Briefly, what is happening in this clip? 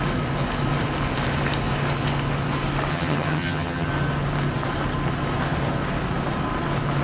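Heavy-equipment engine running steadily in the background, a constant low hum, with faint short high beeps now and then.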